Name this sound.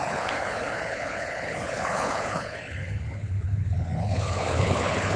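waves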